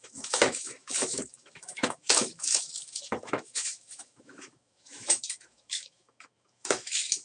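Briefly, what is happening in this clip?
Crinkling and tearing of plastic shrink wrap and handling of the cardboard box as a sealed trading-card hobby box is unwrapped and opened, in a series of short rustling, crackling bursts.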